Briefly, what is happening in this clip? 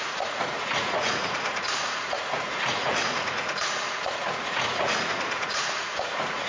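Vertical multi-lane sachet packing machine running.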